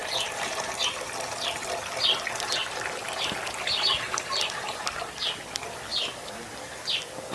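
Small tiered stone garden fountain trickling as water spills from basin to basin, fading somewhat in the second half. Over it a small bird chirps repeatedly: short, high, falling chirps about one to two a second.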